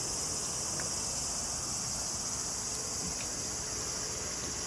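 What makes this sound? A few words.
insects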